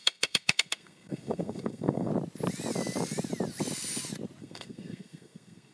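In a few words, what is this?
nail gun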